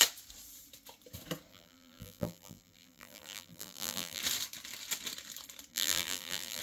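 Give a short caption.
Plastic packaging bags crinkling and a cardboard box rustling as kit parts are handled and lifted out.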